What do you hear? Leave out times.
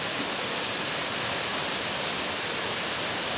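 Minoo Falls, a tall waterfall falling into its plunge pool: a steady, unbroken rush of falling water.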